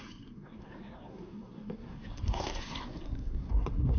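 A small striped bass on a fishing line splashing at the water's surface beside the boat, loudest about halfway through, followed by knocks and handling noise near the end as it is lifted aboard.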